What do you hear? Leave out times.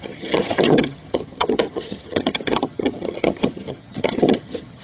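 A thin plastic bottle being handled and fitted, crinkling and clicking irregularly under the fingers.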